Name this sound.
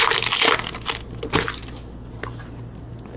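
card pack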